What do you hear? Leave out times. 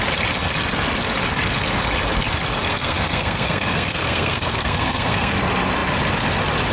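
Hose running water steadily into the radiator filler neck of a Case 930 diesel tractor, a constant gush of liquid filling the cooling system, which is still taking more.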